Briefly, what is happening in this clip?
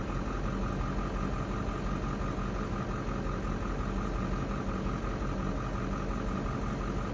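Vehicle engine idling steadily, heard from inside a vehicle's cab.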